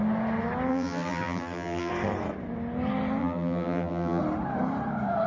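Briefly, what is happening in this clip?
Drift cars' engines revving hard, the pitch climbing and dropping again and again as the cars slide through the course, with tyres squealing and skidding.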